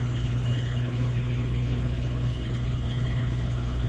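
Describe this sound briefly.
Shimano Plemio 3000 electric fishing reel whining as its motor winds in line against a hooked hairtail.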